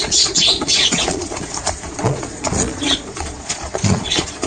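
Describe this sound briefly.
Domestic pigeons in a coop.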